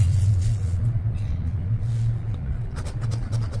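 A coin scraping the coating off a lottery scratch-off ticket in short strokes, mostly near the end, over a steady low hum.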